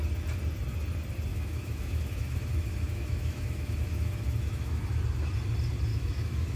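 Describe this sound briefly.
Locomotive-hauled passenger train pulling out, heard from the open doorway of a coach: a low rumble of the coach rolling on the rails grows louder as the train gathers speed.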